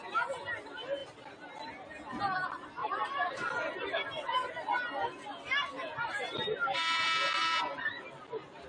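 A stadium scoreboard horn sounds one steady blast of just under a second, over the chatter of players and spectators. It marks the pregame countdown clock reaching zero.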